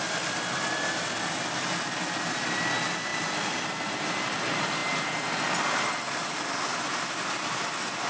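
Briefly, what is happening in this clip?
PZL W-3 Sokol helicopter's turboshaft engines and turning rotors during start-up on the ground: a loud, steady rush with a constant high turbine whine.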